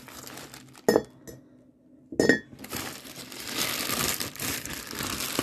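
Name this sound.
plastic bag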